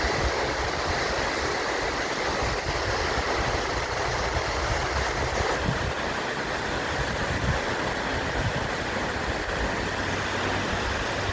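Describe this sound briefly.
A waterfall rushing steadily, with uneven low wind rumble on the microphone.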